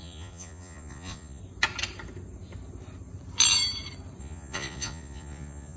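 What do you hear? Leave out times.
A few sharp metallic clinks of a socket and wrench bar being fitted onto a car's wheel nut.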